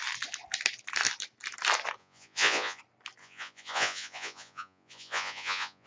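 Plastic wrapper of a sealed hockey card pack being torn and crinkled open by hand: irregular crackling and rustling in quick, uneven bursts.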